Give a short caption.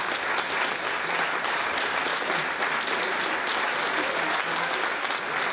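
A large theatre audience applauding steadily: dense, continuous clapping from many hands.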